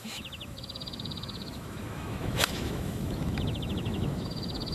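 A single crisp strike of a 9-iron on a golf ball, a knockdown tee shot, about two seconds in. Wind rumbles on the microphone, and bursts of fast, high chirping trills come and go.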